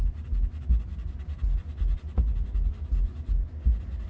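Pencil drawing on a paper sketchpad: light, irregular scratching strokes, with soft low bumps from the pad being handled.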